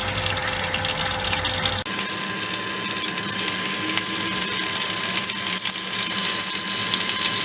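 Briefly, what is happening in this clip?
Raw chicken wings deep-frying in hot oil in a wok: a steady sizzling and bubbling that grows louder as more wings are dropped in.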